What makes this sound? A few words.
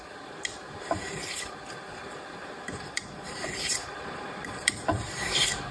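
knife sharpening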